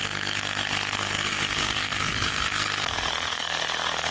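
Airmoto cordless portable air compressor running steadily, pumping air through an inflation needle into a basketball. Its tone shifts a little about three seconds in.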